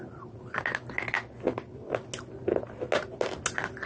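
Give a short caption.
Slate bars being bitten and chewed: dry, brittle crunches and crackles at an irregular pace, several of them sharp and loud.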